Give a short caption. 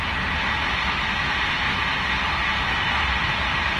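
Steady rush and rumble of an NMBS/SNCB passenger train running at speed, heard from inside the carriage, with a thin steady whine over it.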